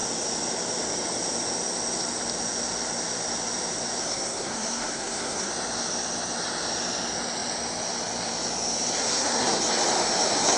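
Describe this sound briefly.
Gas blow torch burning with a steady rushing hiss as its flame plays on a steel ball.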